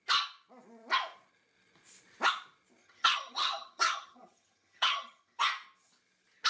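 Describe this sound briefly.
A dog barking.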